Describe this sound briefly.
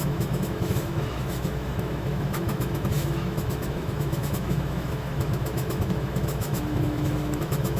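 Graphite pencil scratching on sketchbook paper in rapid short hatching strokes, over a steady low hum.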